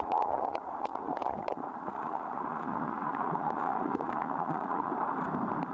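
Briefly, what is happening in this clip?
River current rushing steadily, heard underwater, with scattered sharp clicks and knocks from a metal crevice tool and stones against bedrock.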